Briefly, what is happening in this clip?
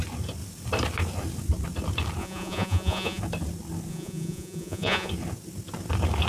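Hands squeezing and crushing soft reformed blue gym chalk and loose chalk powder in a steel bowl: an uneven stream of soft, crumbly crunches with a few louder cracks, played back at double speed.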